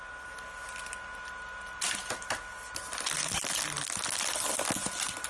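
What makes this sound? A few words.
plastic wrapper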